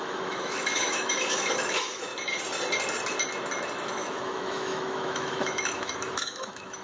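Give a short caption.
Light clinking and chiming from a baby's roly-poly tumbler toy as it is pushed and rocks on a stone floor, with scattered small clicks over a steady hiss and a faint hum.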